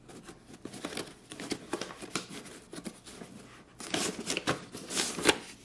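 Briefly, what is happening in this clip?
Cardboard box being opened and its printed paper wrapping and inserts handled: irregular bursts of paper rustling, crinkling and tearing.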